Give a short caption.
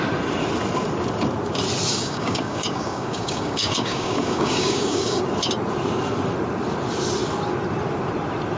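Sewer camera push cable being fed down the line by hand, with irregular clicks and short hissing scrapes, over a steady background noise.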